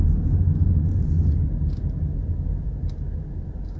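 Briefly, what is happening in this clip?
Low, steady rumble of a car's engine and tyres heard from inside the cabin while driving slowly.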